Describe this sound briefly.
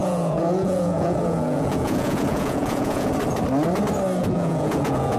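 A Nissan Skyline's engine revved hard again and again on a two-step launch-control limiter, its pitch sweeping up and down.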